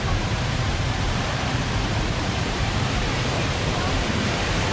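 Steady rushing hiss of the Rain Vortex, a 40-metre indoor waterfall, falling without pause, with a crowd of visitors' voices faintly mixed in.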